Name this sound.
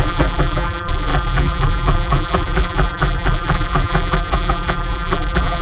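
clicking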